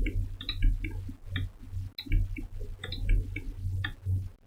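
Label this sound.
mouse clicks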